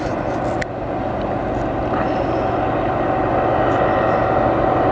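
Distant diesel freight train approaching, heard as a steady drone that grows slowly louder, with a couple of faint clicks about a second in.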